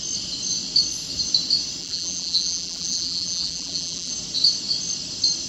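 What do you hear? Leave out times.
Steady chorus of rainforest insects at night, a dense high-pitched trilling and rapid chirping.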